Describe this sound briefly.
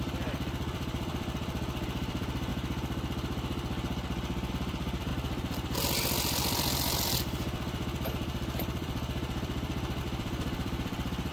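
A 14 hp gas engine on a Woodland Mills HM126 sawmill idles steadily while the log is turned by hand, with no cut being made.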